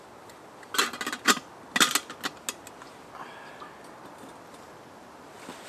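Small metal camp pot and lid clinking and clattering as they are handled, in two quick clusters about a half and one and a half seconds in.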